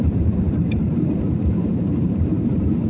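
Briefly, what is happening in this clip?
Jet airliner cabin noise in flight: a steady low rumble of engines and rushing air heard from a window seat inside the passenger cabin.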